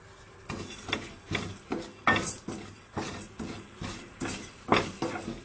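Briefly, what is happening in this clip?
A spoon scraping and knocking annatto (achuete) seeds out of a bowl into a steel pot of oil.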